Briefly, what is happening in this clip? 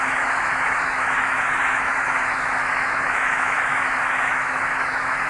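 Audience applauding, a steady wash of clapping that swells up and holds, heard muffled on the recording with a faint steady hum beneath.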